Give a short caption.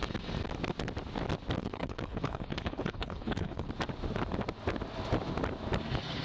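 1963 Ford Thunderbird race car's engine running steadily at track speed, heard from inside the cockpit over a noisy rush of wind and road.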